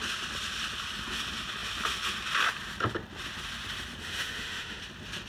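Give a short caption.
Steady hiss from a lit gas grill cooking foil-wrapped catfish.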